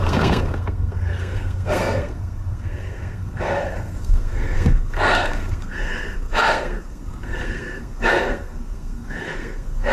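A mountain biker breathing hard, short breaths about one a second.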